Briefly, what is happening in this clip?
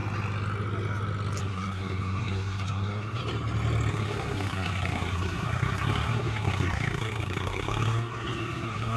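Swaraj 735 FE tractor's three-cylinder diesel engine running steadily under load as it hauls a trailer through soft riverbed sand.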